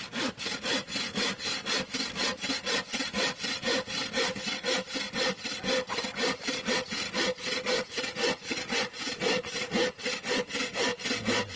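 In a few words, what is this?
hand saw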